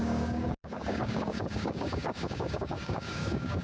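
Road and engine noise of a moving vehicle heard from on board, a steady rush broken by a brief drop-out just under a second in. A thin steady whine joins about one and a half seconds in.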